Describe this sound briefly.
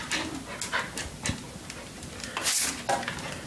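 Wire-haired fox terrier scrambling about in a bathtub: bursts of quick clicks and knocks, denser at times, mixed with the dog's own breathing and whining sounds.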